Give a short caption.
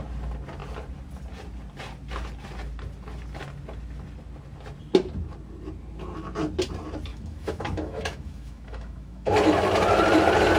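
Bernina sewing machine stitching through paper in runs.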